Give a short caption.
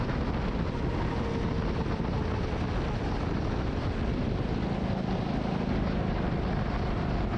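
Rental go-kart's Honda engine running steadily at speed, heard from onboard over a low rumble of wind and vibration. The engine note rises and falls gently as the kart speeds up and slows.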